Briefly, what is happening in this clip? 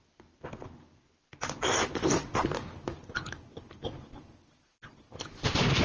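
Someone biting and chewing fruit-filled wax candy, whose pliable wax shell gives soft crunches and mouth sounds in irregular clusters with short pauses between.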